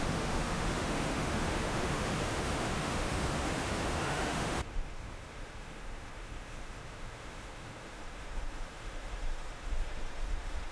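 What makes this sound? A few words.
stream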